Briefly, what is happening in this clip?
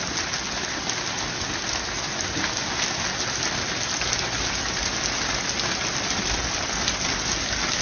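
Heavy rain pouring onto wet, puddled pavement.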